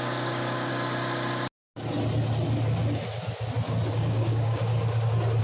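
Paddy straw grinder running with a loud, steady hum. It cuts out briefly about one and a half seconds in, then the grinder runs on while straw is fed into it, its sound wavering irregularly.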